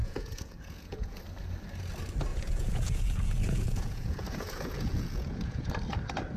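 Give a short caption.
Wind buffeting the microphone over the rumble of a cyclocross bike's tyres on a sandy dirt track.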